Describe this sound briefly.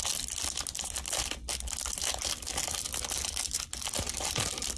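Clear cellophane wrapper of a basketball trading-card pack being torn open and crinkled by hand: a dense, irregular run of sharp crackles.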